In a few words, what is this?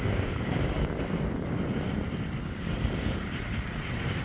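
jet engine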